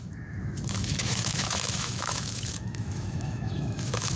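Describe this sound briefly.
Dry, gritty charcoal crumbles being crushed and crumbled by hand, the grains and dust pattering down onto a wet, packed mass. The sound comes as two spells of dense crunching and crackling, with a quieter pause between them.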